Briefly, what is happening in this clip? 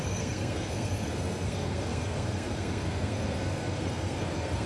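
Sound aboard a 2012 NABI 416.15 (40-SFW) transit bus: its Cummins ISL9 diesel engine runs with a steady low drone and road rumble, with no change in engine pitch.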